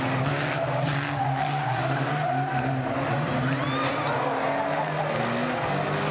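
Several banger racing cars' engines revving hard together as the pack goes through a bend, with tyres squealing and skidding on the tarmac.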